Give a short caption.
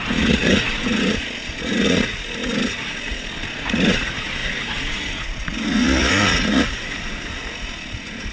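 Dirt bike engine revving up and falling back again and again as it is ridden.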